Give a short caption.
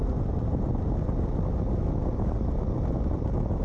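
Ural Gear Up sidecar motorcycle on the move, heard from beneath its chassis: a loud, steady rumble of the flat-twin engine and exhaust mixed with tyre and wind noise.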